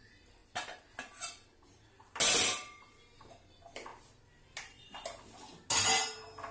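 Cookware clattering on a non-stick pan: a few light taps, then two loud clatters about three and a half seconds apart, the second leaving a brief ring.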